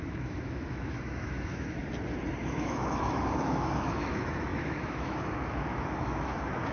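A car passing on wet, slushy asphalt: tyre and engine noise swell about two and a half seconds in over steady road traffic noise.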